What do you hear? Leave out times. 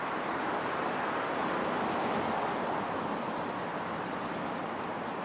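Distant city traffic noise.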